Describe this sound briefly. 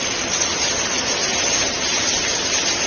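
Heavy rain falling steadily, heard as several short clips joined with abrupt cuts between them.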